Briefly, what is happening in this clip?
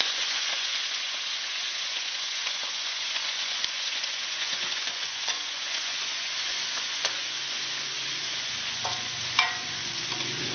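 Insect larvae sizzling in hot oil in a steel wok as they are stir-fried, with a metal spatula scraping and clinking against the wok now and then.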